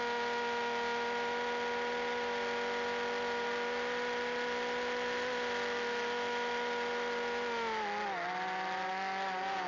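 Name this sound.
drone motors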